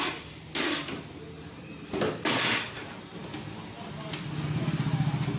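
Hard parts and tools clattering and knocking on a wooden workbench, a few separate knocks with the loudest about two and a half seconds in. A low, rapidly pulsing buzz starts about four and a half seconds in.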